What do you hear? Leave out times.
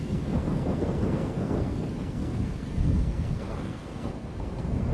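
Thunderstorm: steady heavy rain with rumbling thunder.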